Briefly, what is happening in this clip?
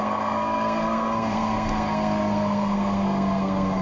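Triumph Street Triple's three-cylinder engine on the road.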